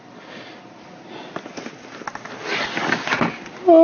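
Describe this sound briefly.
Cardboard box and paper packaging being handled and rustled.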